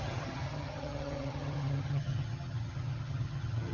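Chrysler 300 engine idling just after being started, a steady hum with hiss heard from behind the car. A low steady drone grows louder about two seconds in.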